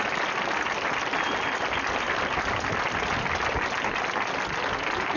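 Large crowd applauding steadily, a dense, even clapping with no break.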